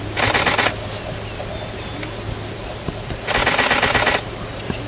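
Two bursts of rapid camera shutter clicks, a short one about half a second in and a longer one, close to a second, a few seconds later.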